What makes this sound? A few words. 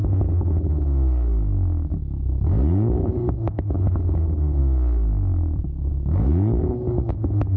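car exhaust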